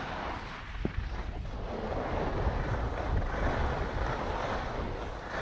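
Wind buffeting the microphone of a helmet-mounted camera during a downhill ski run, a low rumble, with the skis hissing and scraping over the snow in swells.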